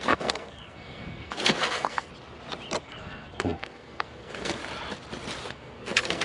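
Scrap metal being handled and broken down by hand: irregular clanks, rattles and scrapes in several short bursts.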